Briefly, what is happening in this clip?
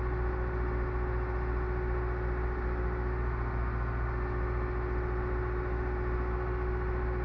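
Zetor Proxima 65 tractor's four-cylinder diesel engine running steadily, with a constant droning tone and no change in speed.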